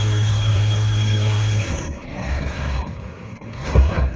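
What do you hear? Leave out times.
Fanuc Robodrill T10A CNC vertical machining centre running through a cycle.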